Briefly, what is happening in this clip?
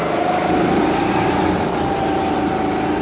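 Go-kart engine running hard through a lap, heard from on board, its pitch rising and falling with the throttle.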